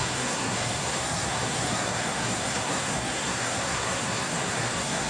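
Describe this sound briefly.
Heat pump outdoor unit running steadily in its defrost cycle: an even mechanical hum and rushing noise with a low steady drone.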